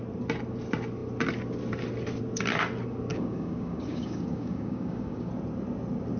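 A spoon taps macaroni out of a plastic colander into a steel pot, a run of sharp knocks about twice a second with a louder one about two and a half seconds in. After that comes a soft, steady trickle of milk being poured from a glass measuring cup into the pot.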